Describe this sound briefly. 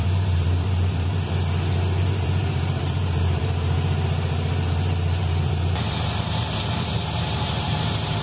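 Cargo truck's engine running steadily with a deep rumble.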